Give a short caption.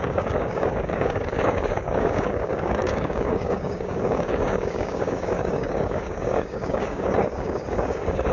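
Wind rushing over the microphone of a moving motorcycle, with the bike running underneath as a steady, unbroken noise.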